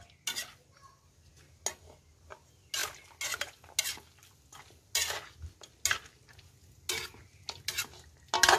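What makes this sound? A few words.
ladle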